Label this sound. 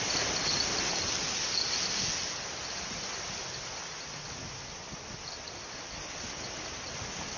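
ocean surf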